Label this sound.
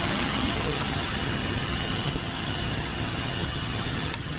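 machine hum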